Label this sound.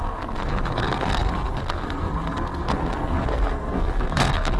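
car alarm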